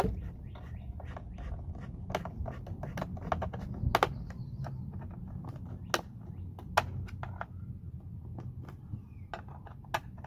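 Irregular sharp clicks and knocks from the plastic case of a 36-volt Black & Decker lawnmower battery pack as it is worked at the seam with a screwdriver and pressed together by hand, over a low steady rumble.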